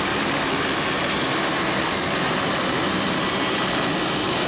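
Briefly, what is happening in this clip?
Robinson R66 turbine helicopter running on the ground with its main rotor turning: a steady, loud turbine whine and rotor rush.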